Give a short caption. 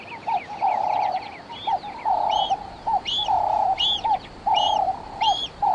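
Birds calling.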